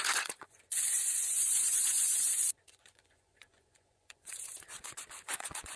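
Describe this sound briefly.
Hand handling of paper and board in craft work: a steady scratchy rubbing.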